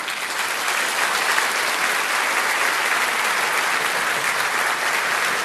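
Audience applause breaking out as a concert band's final held chord dies away in the first moment, the clapping holding steady and starting to fade near the end.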